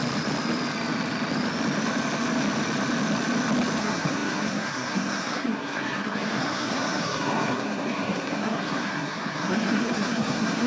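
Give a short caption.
RC drift car's electric motor and drivetrain heard up close from a camera mounted on the car: a high whine that rises and falls with speed, over steady gear and tyre noise.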